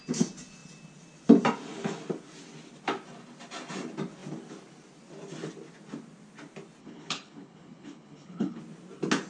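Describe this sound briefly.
Hammer tapping a small finish nail into wall trim.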